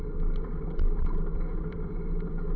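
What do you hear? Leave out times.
Riding noise picked up by a bicycle-mounted camera: a heavy, steady wind rumble on the microphone with scattered sharp knocks and rattles, mixed with passing motor traffic.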